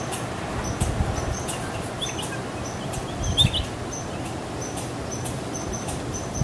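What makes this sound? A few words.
gray jay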